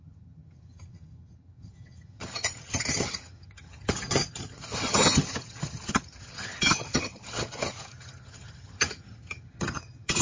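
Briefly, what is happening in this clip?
Solid brass belt buckles clinking against each other as they are rummaged through by hand in a box. Bursts of sharp metallic clinks.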